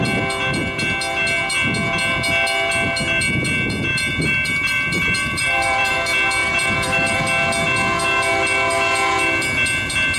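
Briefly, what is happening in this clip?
Lead GE C44AC diesel locomotive's air horn sounding a crossing signal as it approaches.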